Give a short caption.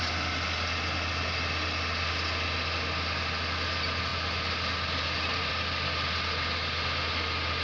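Crawler bulldozer's diesel engine running steadily with a constant low drone as the dozer pushes river sand and gravel with its blade.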